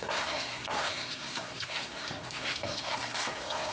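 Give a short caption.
Wooden spoon stirring a thick creamy liquid in a plastic bowl: wet sloshing with irregular clicks and scrapes of the spoon against the bowl.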